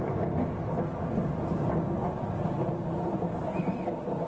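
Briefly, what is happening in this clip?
Live rock band playing a dense, sustained wall of distorted guitar drone with a rumbling low end and no clear beat, heard through an audience recording in an arena.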